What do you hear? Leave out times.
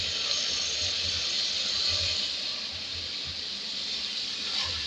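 Chopped vegetables sizzling steadily in an aluminium pot as they are stirred with a wooden spoon.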